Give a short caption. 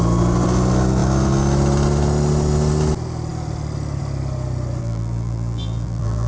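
Cruiser motorcycle engine running under way, with wind noise on the microphone.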